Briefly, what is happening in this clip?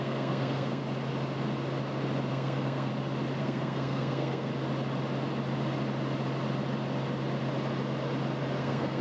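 Helicopter in flight: a loud, steady drone of engine and rotors with a strong low hum under an even rushing noise.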